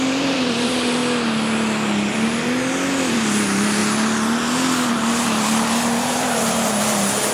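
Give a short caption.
Pro Stock pulling tractor's turbocharged diesel engine running hard under load. Its pitch rises and dips again and again.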